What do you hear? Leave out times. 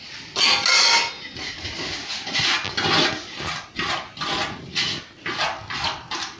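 Metal cooking pots and a utensil clattering and scraping.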